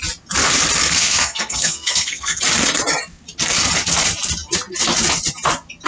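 Plastic packaging rustling and kitchen items clattering in a series of irregular bursts.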